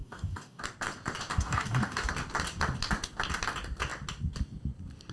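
Audience applauding, a dense patter of hand claps that begins just after the start and fades out near the end.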